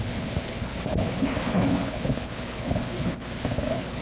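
Handling noise from a handheld microphone being lowered, with soft low thumps and rubbing and one sharp knock about a second in, over quiet room tone.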